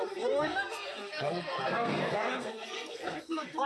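Several people talking over one another in lively conversation.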